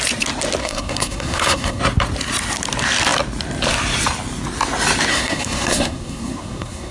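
Plastic wrap crinkling, with light clicks and knocks, as a portable DVD player's screen unit is handled and turned over; the rustling stops shortly before the end.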